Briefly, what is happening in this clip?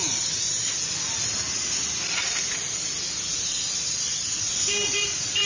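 Hand-held gas brazing torch hissing steadily as its flame heats a refrigerator compressor's copper pipe joint to melt the silver brazing.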